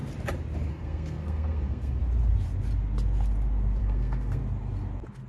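Wooden stick stirring and mashing thick banku dough in an aluminium pot, with scattered knocks of the stick against the pot. A loud low rumble runs underneath, louder from about one and a half seconds in and dropping away near the end.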